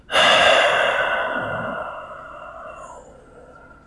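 A man breathes out in one long sigh, loud at the start and fading away over about three seconds.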